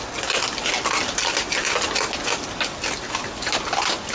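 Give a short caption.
A group of raccoons crunching and chewing dry food, a dense crackle of many small crunches that eases off briefly a few times.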